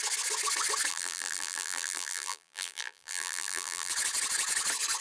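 Sandpaper on a long wooden sanding stick rubbed quickly back and forth inside the groove of a plywood block: rapid scratchy sanding strokes, with a short break a little past halfway before they resume.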